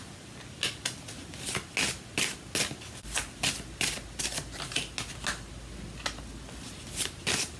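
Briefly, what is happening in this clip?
Tarot cards being shuffled by hand and dealt out into a spread.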